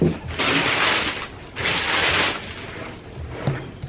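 A sharp knock, then two rustling spells of about a second each and a faint click near the end: handling noise from the camera being reached for and touched.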